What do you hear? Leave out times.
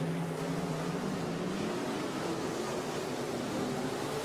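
Dirt modified race car's V8 engine running hard at speed, its pitch wavering up and down as it laps, with a noisy rasp over the top.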